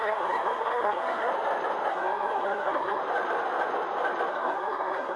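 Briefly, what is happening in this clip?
Sound decoder in an N scale Broadway Limited Alco PA model locomotive playing diesel engine sound through its small onboard speaker: a steady running sound with little deep bass.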